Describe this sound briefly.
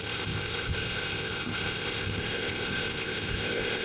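Stick welding arc of a 1/8-inch 6010 electrode burning at 70 amps DCEP on the root pass of a steel pipe joint: a steady, dense crackle.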